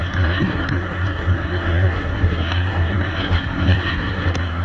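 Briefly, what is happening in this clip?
Honda CBR250 motorcycle ridden along a road: a steady low engine drone under wind rushing over the microphone.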